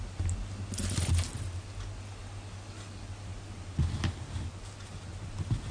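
A cat's collar charm jingles with a short metallic ring about half a second in, followed later by a few soft knocks and bumps.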